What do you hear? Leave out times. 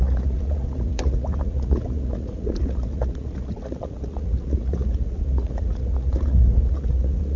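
Fishing kayak on open water.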